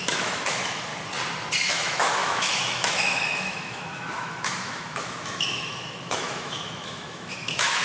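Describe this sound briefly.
Badminton doubles rally: rackets striking a shuttlecock again and again, mixed with short squeaks of court shoes on the mat floor, echoing in a large sports hall, over a steady low hum.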